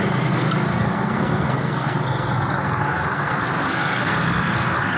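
An engine idling steadily, its low drone a little stronger in the first second or two, with faint clinks of tools.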